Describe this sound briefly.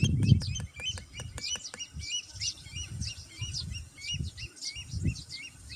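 Small birds chirping, with quick runs of repeated short notes, over irregular low thumps and knocks from handling twigs and sand.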